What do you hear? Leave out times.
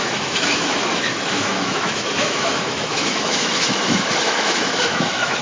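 Diesel-hauled container freight train passing close by: a loud, continuous rumble of wagons with rapid clicking of wheels over the rail joints.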